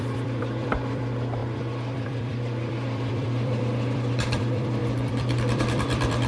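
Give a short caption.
Electric drill running steadily with a 7/8-inch Forstner bit boring through a wooden mallet-head blank.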